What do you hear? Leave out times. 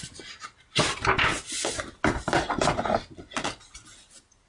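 Irregular handling noises close to the microphone: knocks and clicks mixed with rustling.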